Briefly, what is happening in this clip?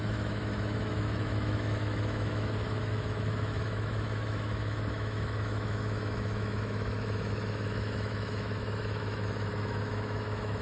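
Allis-Chalmers farm tractor's engine running hard under load as it drags a weight-transfer sled, holding a low, even note that barely changes pitch.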